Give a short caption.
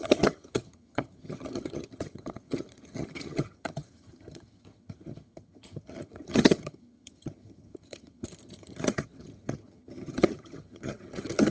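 Cardboard shipping box and its packaging being handled: irregular knocks, scrapes and crinkling, with tearing sounds.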